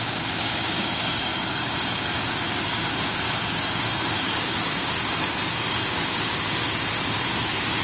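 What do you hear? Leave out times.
Truck-mounted borehole drilling rig running steadily while drilling: an even, unchanging engine and machine noise with a constant hiss of air and spray blowing off the mast.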